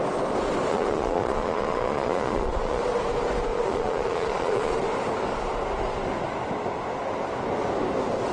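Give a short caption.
Keio Line electric commuter train passing through the station at speed without stopping: a loud rolling rumble and clatter of steel wheels on the rails.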